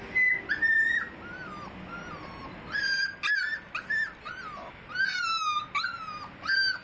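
Puppy whining and crying: a string of short, high-pitched whimpers, many sliding down in pitch at the end, starting under half a second in and repeating quickly.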